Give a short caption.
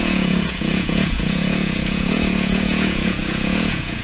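A 250-class dirt bike's engine running under load on a race lap.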